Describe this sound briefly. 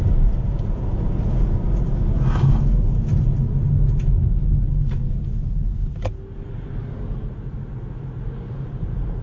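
Cabin noise of a 2019 Nissan Leaf SL Plus electric car being driven: a steady low road and tyre rumble with no engine note.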